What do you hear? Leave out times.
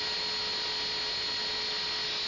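CNC router spindle running steadily with a high whine while its bit engraves letters into a wooden board.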